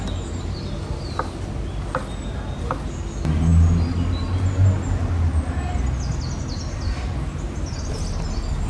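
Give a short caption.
Large kitchen knife chopping a red chili pepper on a wooden cutting board.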